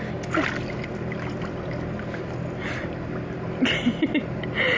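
Steady low hum of a hot tub's pump. A few brief vocal sounds come at the start and again in a quick cluster about four seconds in.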